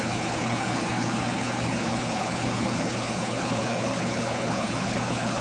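A fan running steadily: an even whooshing noise over a constant low hum.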